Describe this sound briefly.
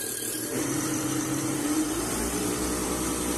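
Genco diesel injection-pump test bench driving a VE rotary injection pump, running steadily with a high hiss from the test nozzles spraying into the measuring glasses.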